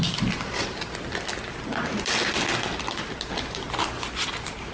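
Crinkling and crackling of a small clear plastic bag as it is handled and pulled open to get at the O-rings, with a sharp crackle about one and a half seconds in and a couple of soft knocks at the start.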